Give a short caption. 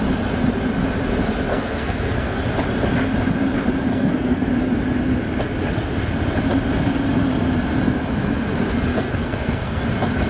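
Train of grey vintage passenger coaches rolling past at close range: a steady rumble of wheels on rail with clickety-clack over the rail joints.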